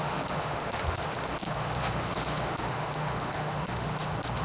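Campfire crackling faintly, with scattered sharp pops and ticks over a low steady hum, near silence otherwise.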